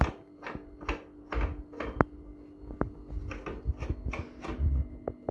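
Light clicks and knocks of the Evo VT5 electric scooter's handlebar grips being fitted and turned onto the stem by hand, about two a second at first, then a quicker cluster of clicks about three and a half seconds in.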